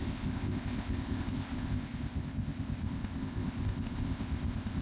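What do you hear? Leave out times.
2002 Honda RC51 SP2's 90-degree V-twin, fitted with a Yoshimura slip-on exhaust, turns over briefly on the starter, catches and settles into a steady idle.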